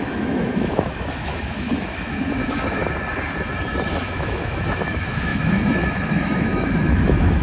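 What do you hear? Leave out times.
Long freight train rolling past: a steady low rumble of the cars, with wheels clicking and knocking over rail joints.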